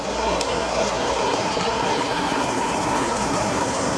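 Overbeck 600RU hydraulic universal cylindrical grinder running, its 20-inch grinding wheel spinning: a steady machine hiss with a held hum, which swells a little in the first second. A second, lower hum joins about halfway.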